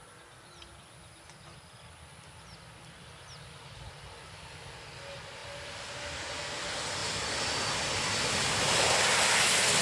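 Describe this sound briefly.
Jet noise from an Airbus A330-300's Rolls-Royce Trent 700 engines during its landing rollout on a wet runway.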